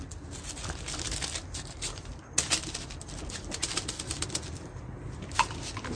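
Domestic cat eating wet cat food close up: rapid, irregular wet clicking and smacking of chewing and licking, with a couple of sharper clicks.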